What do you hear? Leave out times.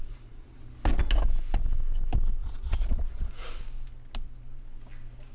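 Handling noise as the camera is picked up and repositioned.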